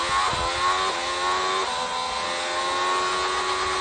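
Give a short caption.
Onboard sound of a 2016 Renault RS16 Formula One car's 1.6-litre turbocharged V6 hybrid engine, pulling hard with quick upshifts that drop the revs in steps, easing for a slow corner.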